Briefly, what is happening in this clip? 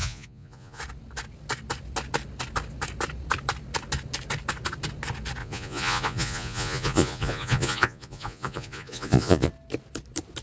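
Slime being squeezed and kneaded by hand, including foam-bead slime pressed in a bowl: dense runs of small crackles, pops and clicks that change in character as one slime gives way to another.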